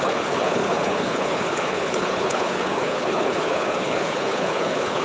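Steady, even background hiss of room noise, with three faint high ticks a little after one and a half seconds in.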